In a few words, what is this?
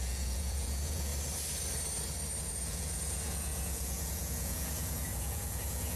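diesel locomotive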